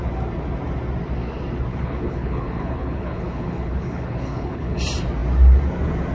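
Steady low rumble of a city bus engine and street traffic. A sharp click comes about four and a half seconds in, followed just after by a low thump.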